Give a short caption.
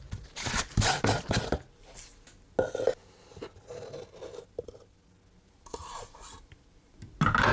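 Edges of a small sheet-metal plate being worked by hand with rapid scratching, filing strokes.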